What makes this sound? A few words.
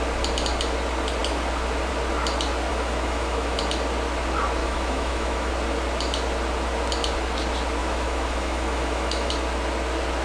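computer mouse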